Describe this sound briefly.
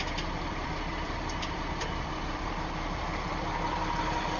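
A Sterling heavy truck's diesel engine idling steadily in neutral.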